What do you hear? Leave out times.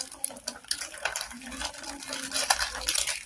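Small plastic bags of diamond-painting drills being handled: light, irregular crinkling and clicking.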